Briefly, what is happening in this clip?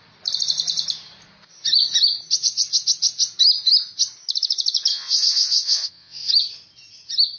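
Van Hasselt's sunbird (kolibri ninja) singing.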